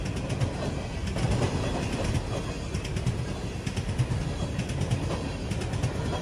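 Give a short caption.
Freight train of empty coal hoppers rolling past close by, a continuous rumble with the wheels clattering over the rail joints.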